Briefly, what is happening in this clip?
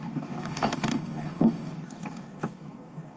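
Scattered clicks and knocks of hand work at a van's gearbox and clutch hydraulics, over a steady low hum.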